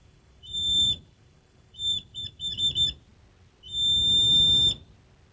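Buzzer of a one-transistor water-level alarm sounding a steady high tone whenever the two wire probes touch the water and close the circuit. There are two short beeps, then a run of quick stuttering beeps as the contact makes and breaks, then one longer beep of about a second.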